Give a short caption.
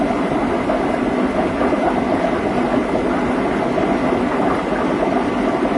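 Aquarium filter running: a steady rush of moving, bubbling water with a faint constant hum and whine from its pump motor.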